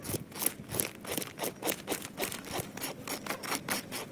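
A hand-held fish scaler with a serrated ring blade rasping scales off a bass in quick repeated strokes, about three or four a second, with the plastic bag under the fish crinkling.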